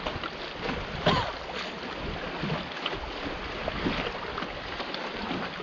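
Water lapping and wind noise around a small fishing boat, with a few light knocks: a sharp one about a second in and another about five and a half seconds in.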